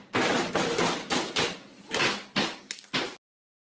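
Bare hand chopping down on a whole watermelon over and over, about nine sharp blows in three and a half seconds, each with a short ringing tail.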